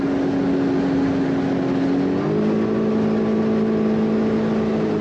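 Sea-Doo personal watercraft engine running at speed over a steady rushing noise, its pitch stepping up about two and a half seconds in as it speeds up.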